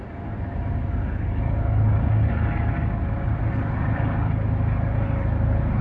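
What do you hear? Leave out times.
Eurocopter MH-65D Dolphin helicopter in flight, its rotor and turboshaft engines running with a low rumble and a steady whine.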